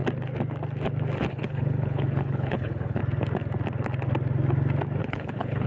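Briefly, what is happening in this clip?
Old Yamaha Vega underbone motorcycle's single-cylinder four-stroke engine running steadily under way, with frequent short clatters and knocks from riding over a rough road.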